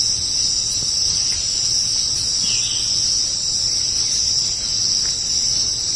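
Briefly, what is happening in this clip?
Steady, unbroken high-pitched insect chorus.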